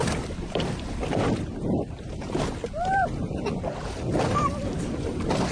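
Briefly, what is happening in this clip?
Wind rushing over the microphone on an open boat at sea, with water washing against the hull: a loud, steady rush broken by a few light knocks.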